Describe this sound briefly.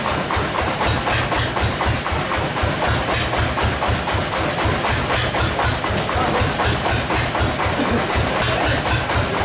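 Band sawmill machinery running steadily, a loud machine noise with a fast, regular pulsing beat.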